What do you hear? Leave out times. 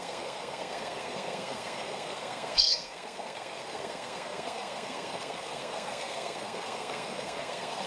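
A female double-collared seedeater (coleiro) giving five short, high call notes at irregular intervals.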